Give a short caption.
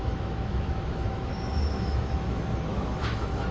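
MTR M-train metro car heard from inside while running into a station: a steady rumble of wheels on the track under a constant whine from the traction equipment, with a couple of faint, brief high squeals.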